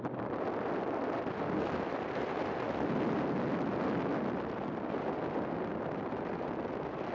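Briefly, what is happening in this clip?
Wind rushing over the microphone of a camera carried by a paraglider pilot in flight.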